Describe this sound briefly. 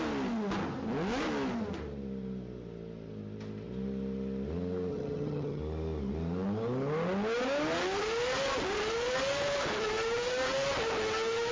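Kawasaki Ninja ZX-25R's 250 cc inline-four engine running on a chassis dyno.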